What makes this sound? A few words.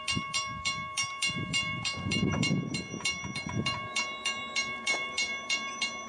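crossing bell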